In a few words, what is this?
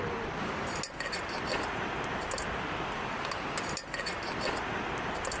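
cookware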